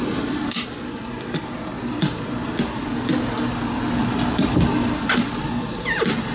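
Scattered sharp clicks and small taps, about nine spread unevenly over several seconds, from handling a lighter while lighting a cigar.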